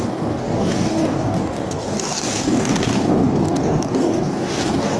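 Domestic cat purring steadily, heard close while it is being stroked: a sign of contentment. Scattered light crackles and rustles from fur and dry leaves run through it.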